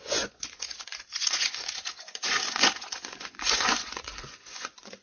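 A foil trading-card pack (Topps Showcase) being torn open and crinkled by hand: a run of crackling rustles, loudest about three and four seconds in.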